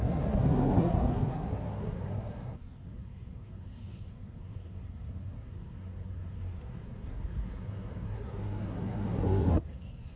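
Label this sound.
outdoor ambience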